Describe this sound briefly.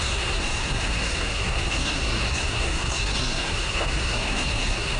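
Costa Rican cloud forest ambience.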